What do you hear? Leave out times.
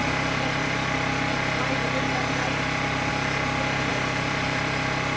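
A steady engine hum at an even idle, with no changes in pitch or level.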